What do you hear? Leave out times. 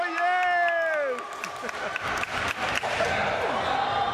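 Indoor basketball game: a ball bouncing on a hardwood court amid indistinct voices echoing in a large gym.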